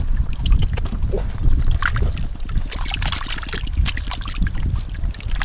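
Water splashing and sloshing in shallow, muddy water, with many short, irregular splashes over a heavy low rumble.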